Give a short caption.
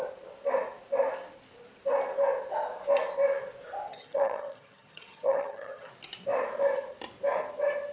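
A dog whining and yipping over and over in short pitched cries, with spoons and forks clinking on plates.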